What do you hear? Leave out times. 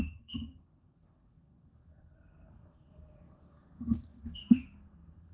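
Female green-winged saltator (trinca-ferro) calling.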